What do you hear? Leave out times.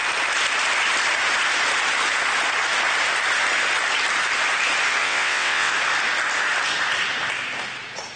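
Audience applauding.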